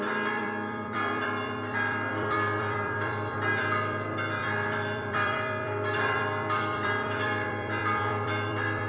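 Peal of five fixed church bells, cast by Prospero Barigozzi of Milan in 1928 and sounding C4, A♭3, E♭3, C3 and A♭2. Each bell is struck by a hand-swung clapper, giving a continuous run of overlapping strokes that ring on over a steady low hum.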